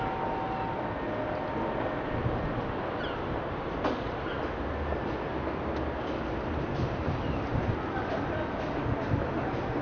Soundscapes > Urban
Old recording, made probably with phone, during my 2015 January work commute. Part 5: Footsteps on platform You can hear traffic from a street nearby, PA and some distinctive footsteps.